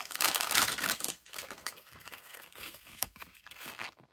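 Shiny foil blind bag crinkling and tearing as it is opened, loud for the first second or so. Quieter rustling follows, with one sharp tick about three seconds in, as the plastic bag-clip figure and its paper insert are pulled out.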